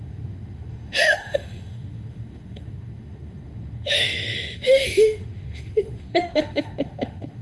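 Stifled laughter: a sharp breathy snort about half a second in, two more breathy bursts around three and a half to four and a half seconds in, then a quick run of short giggles, about six in a row, near the end. A steady low car-cabin road rumble runs underneath.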